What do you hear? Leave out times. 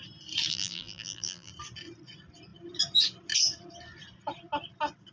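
Bird calls.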